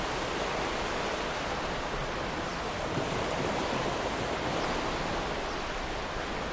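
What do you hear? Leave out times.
Ocean waves breaking gently on the shore.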